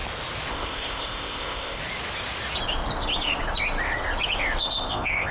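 Steady outdoor background hiss. About two and a half seconds in, songbirds start singing over it, a run of short quick chirps and whistles.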